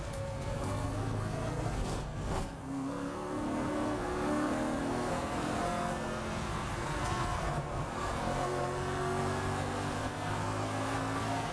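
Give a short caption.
Aston Martin N24 race car's 4.3-litre V8 heard from inside the cockpit, accelerating hard: the engine note climbs and drops back several times as it changes up through the gears.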